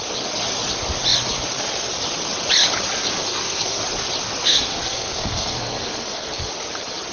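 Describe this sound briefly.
Steady outdoor background hiss with no speech.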